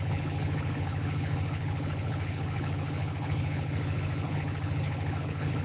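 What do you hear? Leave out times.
Band sawmill running, its blade cutting lengthwise through a log as a wide slab is sawn off, over a steady low drone from the machine's drive.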